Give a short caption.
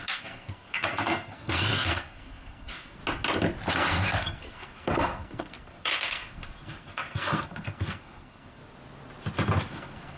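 Cordless impact driver running in several short bursts, driving screws to fasten a brass drop-ear PEX fitting down to a plywood base, with some bursts carrying a high motor whine and handling knocks in between.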